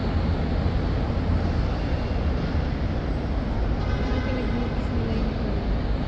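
Steady outdoor ambience of an airport forecourt: an even low rumble and hiss, with faint voices.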